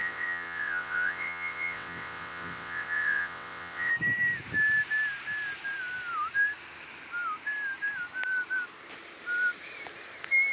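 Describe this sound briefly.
A person whistling a slow, wandering tune in short held notes with small slides, over a steady background hiss.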